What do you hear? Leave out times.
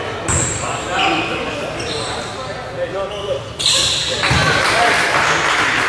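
Basketball dribbled and bouncing on a hardwood gym floor during live play, with players' and onlookers' indistinct shouts and calls, echoing in a large gymnasium.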